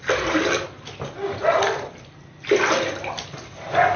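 Water scooped from a tub with a plastic mug and poured out, four splashing pours about a second apart.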